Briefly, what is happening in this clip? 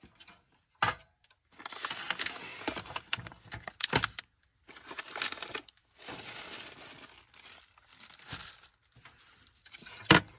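Hot water poured from a gooseneck kettle over coffee grounds in a glass pour-over brewer, trickling and pattering faintly.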